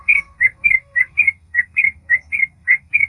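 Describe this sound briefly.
Yellow-vented bulbul (trucuk) singing a long 'ropel'.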